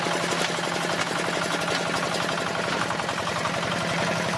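Walking tractor's single-cylinder diesel engine running under load as it pulls a laden trailer away, with a rapid, even beat of firing strokes.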